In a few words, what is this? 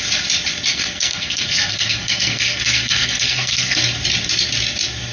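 woodpecker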